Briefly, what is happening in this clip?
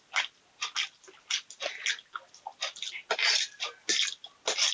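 Close-up mouth sounds of someone eating Maggi instant noodles.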